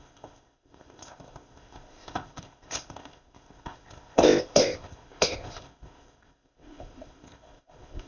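Small building pieces being handled and pressed together, with scattered clicks and knocks and a louder cluster of bursts about four seconds in.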